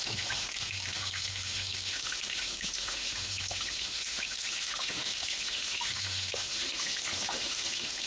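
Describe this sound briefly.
Water from a small rock waterfall trickling and pouring steadily into a shallow pond, with a couple of brief louder swells of splashing.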